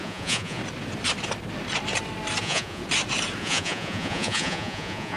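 A metal blade digging and scraping into dry, sandy ground by hand: a dozen or so short, irregular scraping strokes.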